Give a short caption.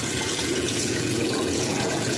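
Water from decorative faux-rock cascade fountains pouring steadily and splashing into their basins.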